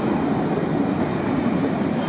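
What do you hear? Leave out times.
A rake of coaches rushing past with steady wheel-on-rail clatter.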